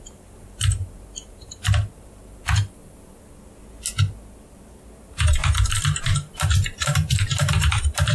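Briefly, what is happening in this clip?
Typing on a computer keyboard: fast runs of keystrokes.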